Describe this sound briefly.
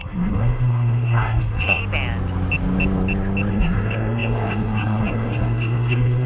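A car's engine and road noise heard from inside the cabin while driving.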